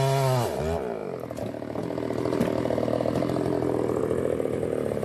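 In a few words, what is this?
chainsaw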